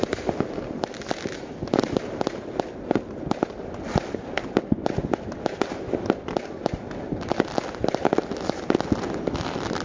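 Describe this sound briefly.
Many fireworks and firecrackers going off at once.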